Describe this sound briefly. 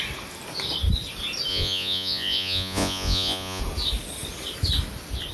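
Small birds chirping over and over in short, high, faint calls, with a few lower sliding notes among them. Occasional low thumps.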